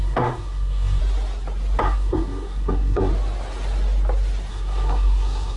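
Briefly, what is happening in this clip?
Vileda spin mop's cotton-string head swished back and forth over a laminate floor, a soft swishing that swells and fades with each stroke. Several sharp knocks come in between, as the mop bumps the skirting board and bed frame.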